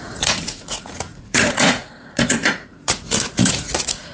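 A run of about a dozen short, irregular clicks and knocks of small objects being handled on a tabletop, such as coins and plastic boxes being picked up and set down.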